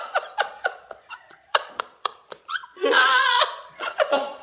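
People laughing in short bursts, with a loud high-pitched wavering squeal about three seconds in.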